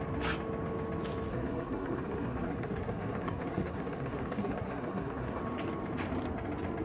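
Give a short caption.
A steady machine hum runs throughout.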